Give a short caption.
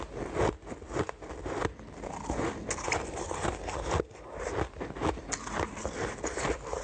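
A block of white snow ice being bitten and chewed: a dense, irregular run of crunches.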